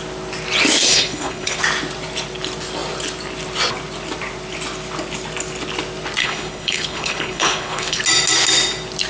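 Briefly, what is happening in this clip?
Wooden spoon and chopsticks tapping and clinking against a ceramic soup bowl.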